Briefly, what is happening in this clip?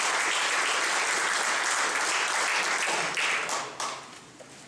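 Audience applauding steadily.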